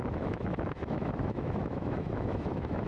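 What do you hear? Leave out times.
Steady rumble and rush of a moving train heard from its open door or window, with wind buffeting the microphone.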